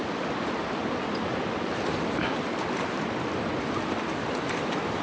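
Shallow mountain river running over stones: a steady rush of water, with a single short tap about two and a half seconds in.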